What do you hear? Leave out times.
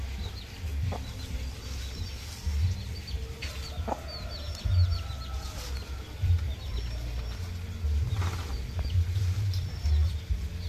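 Chickens clucking now and then in the background, with small birds chirping high up, over frequent low rumbling bumps.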